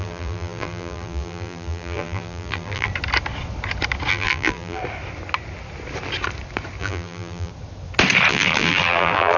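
Scattered light clicks of the shotgun being handled, then a Browning Maxus semi-automatic shotgun fires three shots in rapid succession near the end, each about a third of a second apart, followed by a long rolling echo. The action cycles fast.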